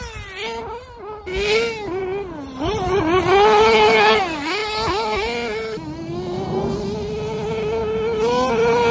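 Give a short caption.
The Tamiya Nitrage truggy's FR-32FX 5.2cc (.32) two-stroke nitro engine revving up and down as the car is driven. It makes a high buzz that rises and falls in pitch again and again and cuts back briefly several times when the throttle is let off.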